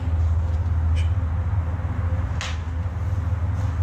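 Low steady rumble with three short clicks or knocks over it: one about a second in, a louder one past halfway and a faint one near the end. These are the unexplained noises the explorer hears.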